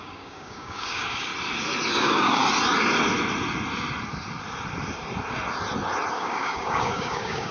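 Turbine engine of a large RC F-16 model jet during a fast low pass, swelling to its loudest about two and a half seconds in, with the pitch dropping as the jet goes by, then running on steadily as it pulls away and climbs.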